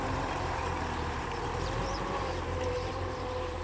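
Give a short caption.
Tractor engine running steadily under load as it pulls a disc harrow, with a wavering whine above the engine note.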